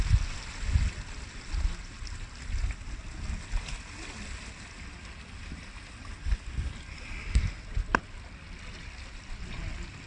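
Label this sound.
wind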